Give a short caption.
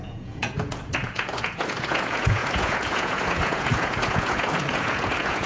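Audience applauding.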